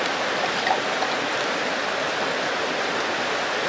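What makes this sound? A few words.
creek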